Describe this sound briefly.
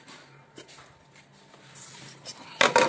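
Hard plastic parts of a water dispenser's top being handled. It is mostly quiet with a few faint clicks.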